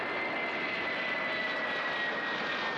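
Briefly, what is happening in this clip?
Airbus A330-300's Pratt & Whitney PW4000 turbofans at takeoff thrust as the airliner climbs out past overhead: loud steady jet noise with a high whine that slowly falls in pitch.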